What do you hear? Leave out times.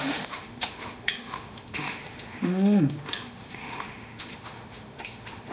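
Eating sounds: chewing and crunching of young-radish kimchi bibimbap, with many small clicks of a spoon in a stainless-steel bowl and chopsticks on noodles.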